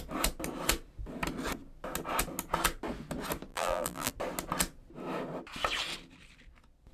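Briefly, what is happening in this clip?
Small neodymium magnet balls clicking sharply as strips of them are snapped onto a block of magnet balls, with rattling and rubbing of the balls between the clicks. The sound cuts out briefly a few times.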